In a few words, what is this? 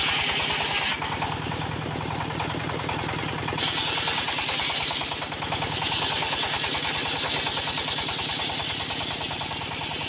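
circular saw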